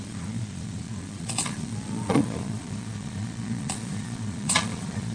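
About five scattered, sharp clicks of a computer mouse and keyboard being worked, the loudest near the middle, over a steady low hum.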